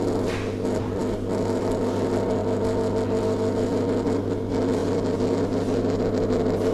Srem, at Kosmos club - disco ball
an old, dusty glitter ball spinning and wheezing.
Srem, Poland, 4 November 2013, ~02:00